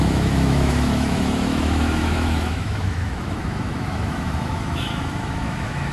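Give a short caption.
Road traffic.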